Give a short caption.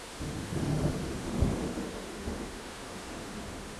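Thunderstorm.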